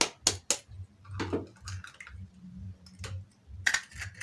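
A metal spoon tapping a raw egg three times in quick succession to crack the shell, followed later by softer crackles and clicks as the cracked shell is pried open by hand.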